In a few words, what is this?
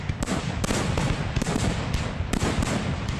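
fireworks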